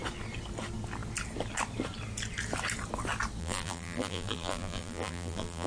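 Close-miked chewing of curry and rice eaten by hand, with irregular wet lip smacks and mouth clicks.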